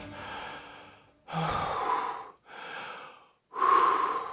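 A person breathing heavily: three long, noisy breaths or sighs, each under a second, following a sustained note that fades out in the first second.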